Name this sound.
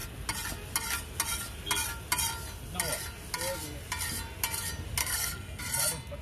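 spatula scraping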